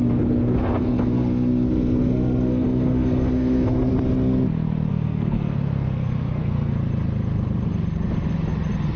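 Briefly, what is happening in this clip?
Motorcycle engines heard from the riders' cameras.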